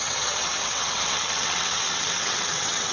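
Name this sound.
tractor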